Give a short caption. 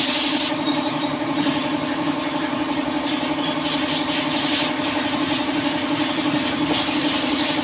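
Air-fed paint spray gun hissing in on-and-off bursts as the trigger is worked, over a steady machine hum.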